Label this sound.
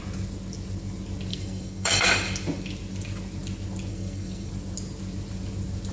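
kitchen utensils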